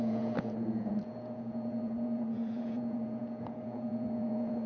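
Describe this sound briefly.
Shark upright vacuum cleaner running steadily with a loud motor hum.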